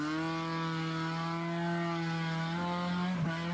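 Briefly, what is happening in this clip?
Maruti Gypsy 4x4's engine revving hard under load as it climbs a steep mud slope.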